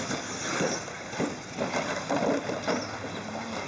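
Radio-controlled short-course trucks racing on a dirt track: a steady noisy running sound with scattered short knocks and clicks, the loudest a pair close together a little under two and a half seconds in.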